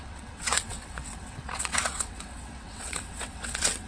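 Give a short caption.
Packaging rustling and crinkling as a pouch of cedar pieces is handled, in irregular short crackles.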